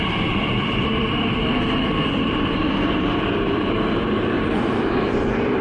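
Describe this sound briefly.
An Elizabeth line Class 345 train pulling out of an underground platform.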